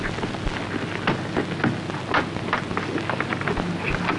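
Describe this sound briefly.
Surface noise from a degraded 16 mm optical film soundtrack.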